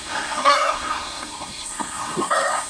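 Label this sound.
chicken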